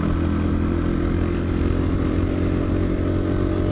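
Single-cylinder four-stroke engine of a KTM 350 EXC-F dual-sport dirt bike running steadily while being ridden along a sandy trail, heard from the rider's helmet.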